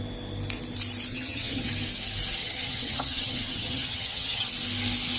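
Butter sizzling as it melts in a hot non-stick frying pan: a steady hiss that builds about half a second in, with a few light spatula knocks at the start.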